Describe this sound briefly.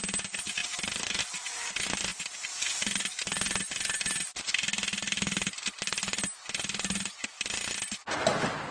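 Hand hammer striking red-hot steel on an anvil in a long run of ringing metal blows.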